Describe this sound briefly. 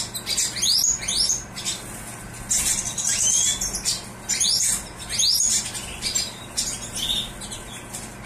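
European goldfinches of the large 'major' race in a wire breeding cage, giving short high twittering chirps again and again, with wing flutters as they flit about the cage.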